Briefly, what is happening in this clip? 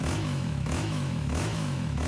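Honda ADV350 scooter's 330 cc single-cylinder engine started with its CVT belt and pulleys removed.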